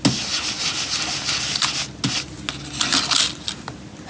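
Round ink-blending brush scrubbing ink through a plastic stencil onto card: a dry, bristly rubbing in short back-and-forth strokes, with a burst of harder strokes a little past three seconds in.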